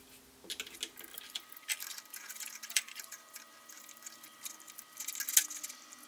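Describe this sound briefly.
Small clicks, taps and scrapes of hand wiring work: a wire being fitted into a screw terminal block and a screwdriver working the terminal screw, with a few sharper clicks.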